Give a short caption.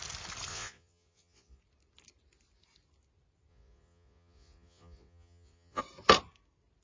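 Raw chicken leg being deboned with a knife on a wooden cutting board: wet tearing of flesh and skin, with scattered small clicks and crunches.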